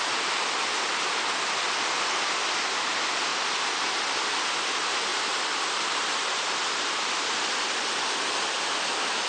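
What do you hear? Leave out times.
Mountain stream water cascading over boulders and small waterfalls, a loud, steady rush of falling water.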